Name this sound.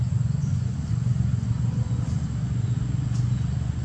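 rumble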